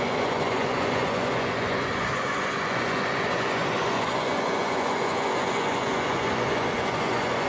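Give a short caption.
Hand-held hair dryer running steadily, a constant rush of blown air with a faint motor hum.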